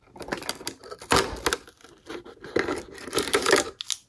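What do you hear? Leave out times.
Cardboard door of a toy box being torn open by hand.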